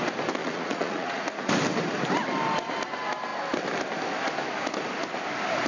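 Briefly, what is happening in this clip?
Fireworks and firecrackers going off all around in a dense, continuous crackle of pops and bangs.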